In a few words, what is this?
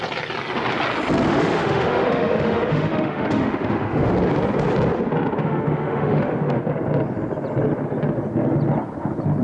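thunder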